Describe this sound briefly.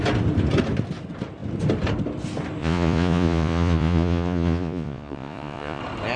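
Dump truck tipping its bed and unloading large boulders: the engine runs while the rocks slide and tumble out in a long rumbling clatter full of knocks.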